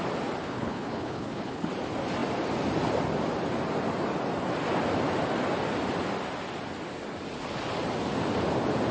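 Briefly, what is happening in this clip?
Small waves washing up on a sandy beach.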